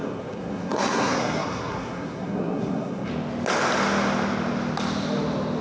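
Badminton racket striking a shuttlecock in overhead shots: two sharp cracks about three seconds apart, each ringing on in the long echo of a large hall, then a light tap near the end.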